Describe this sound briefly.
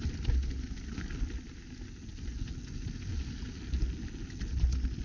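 Mountain bike descending a rocky dirt trail: a steady, bumpy low rumble of the tyres rolling over dirt and stones and the bike being shaken, with a few faint knocks and rattles.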